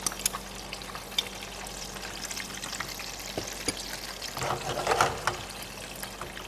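Granulated sugar poured into a dry nonstick frying pan to start a caramel: a soft pattering of grains, with light scattered crackles and a brief swell of noise about four and a half seconds in.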